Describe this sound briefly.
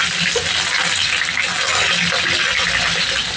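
Chicken pieces frying in hot oil in a wok.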